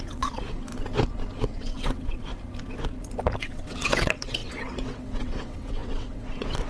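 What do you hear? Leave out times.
Close-up chewing and crunching of ice frozen in a water bottle: irregular crackles and crunches from the mouth, over a steady low hum.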